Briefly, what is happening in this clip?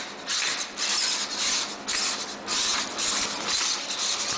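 Bioloid spider robot's servo motors whirring, with its plastic feet and leg brackets scraping and clicking on carpet in an irregular, jerky rhythm as it makes uncoordinated, untrained crawling movements.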